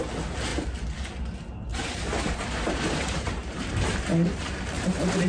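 Cardboard shipping box flaps being opened, then plastic packaging bags of clothing rustling and crinkling as they are handled.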